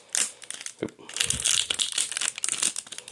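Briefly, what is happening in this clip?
Foil wrapper of a Bakugan trading-card booster pack crinkling and tearing as it is ripped open and the cards are pulled out.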